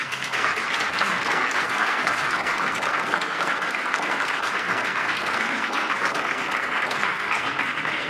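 Large audience applauding, starting suddenly and holding steady as a dense patter of many hands clapping.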